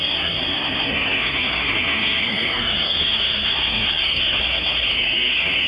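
Gas glassworking torch burning with a steady hiss.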